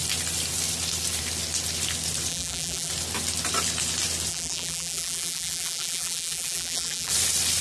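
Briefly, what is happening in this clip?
Onion pieces sizzling in hot oil in a steel kadai, stirred with a metal spatula that scrapes and knocks against the pan.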